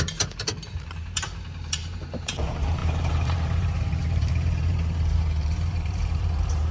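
Truck engine idling with a steady low hum that grows louder about two and a half seconds in, after a few sharp clicks and knocks.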